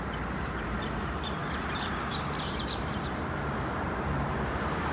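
Small birds chirping in quick, short high notes over a steady low background rumble; a low hum comes up slightly near the end.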